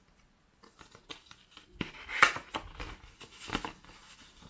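Crisp rustling and scraping of a paper envelope being opened and a stiff card sliding out of it, in uneven strokes. The loudest come about two and a half seconds in and again near four seconds.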